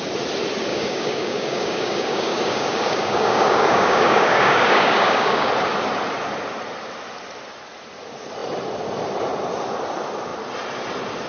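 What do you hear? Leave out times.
Ocean waves breaking and washing over the shore.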